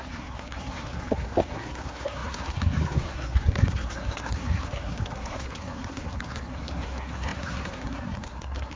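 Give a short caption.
Fast, shallow river riffle running over stones: a steady rushing and rippling of water.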